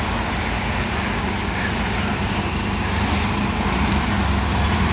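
Road traffic on a city street: a steady low rumble of car engines and tyres.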